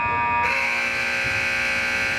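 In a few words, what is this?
buzzer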